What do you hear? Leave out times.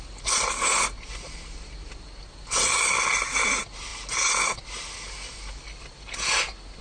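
A person slurping soba noodles from a bowl of dipping sauce in several short noisy slurps.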